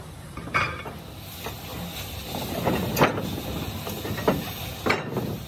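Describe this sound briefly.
Heavy flame-cut steel rim discs clanking as they are pried out of a cut ship's plate and dropped onto each other and onto the steel sheet: a dozen or so irregular metal impacts with a short ring, over a steady hiss.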